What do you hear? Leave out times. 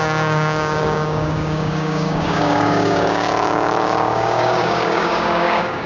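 Historic race cars passing at speed one after another, their engines at high revs. Pitch rises and falls as each car goes by and shifts gear, with overlapping engines in places.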